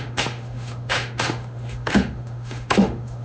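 Tarot deck being shuffled and handled by hand: a run of short, soft card slaps and riffles at an uneven pace, a few per second.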